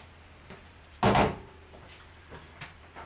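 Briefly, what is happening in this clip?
Blender lid being handled and pressed onto the blender jug: a few short knocks and clatters.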